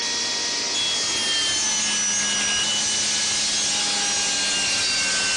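Metabo HPT 36V MultiVolt brushless 10-inch table saw ripping a sheet of plywood, the blade cutting steadily with a constant high tone over the cutting noise.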